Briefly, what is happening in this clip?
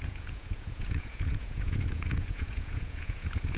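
Mountain bike ridden along a dirt trail: wind rumbles on the microphone, and the bike gives sharp clicks and knocks as it jolts over the bumps.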